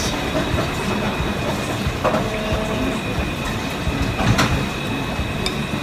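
Steady mechanical hum and hiss of room noise, with two faint high steady tones, and a few light clicks of a spoon and chopsticks against a ramen bowl.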